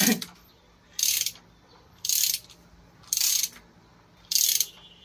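Socket ratchet wrench clicking in five short bursts about a second apart, each a quick run of pawl clicks as the handle swings back while a motorcycle frame-slider bolt is turned in. The first burst comes with a brief falling squeak.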